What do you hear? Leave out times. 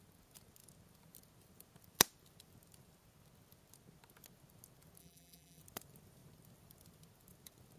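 Wood campfire crackling.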